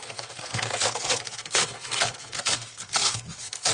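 Cardboard box flaps being handled close to the microphone: an irregular run of crackles, scrapes and rustles of flexing cardboard.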